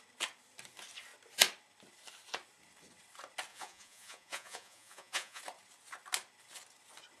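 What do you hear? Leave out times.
A deck of tarot cards being shuffled by hand.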